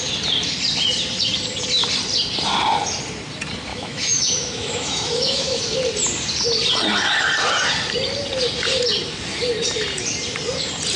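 Small birds singing, a steady stream of short chirps and trills, with a low cooing call repeated over and over from about four and a half seconds in, typical of a dove. About six and a half seconds in there is a brief rush of noise as the feeder rod is cast.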